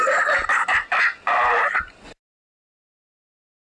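A loud, choppy, voice-like sound that cuts off abruptly a little over two seconds in.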